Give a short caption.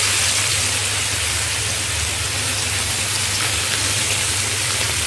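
Sliced onions and green chillies hitting hot oil in a metal wok.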